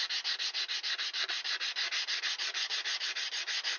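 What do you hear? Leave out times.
Hand-sanding the metal mating flange of a Toyota 4Runner's differential third member with a small piece of sandpaper. It starts with a few scrapes.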